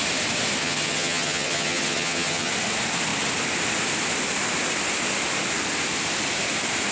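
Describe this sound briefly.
Steady rush of a waterfall, its water pouring over rock cascades.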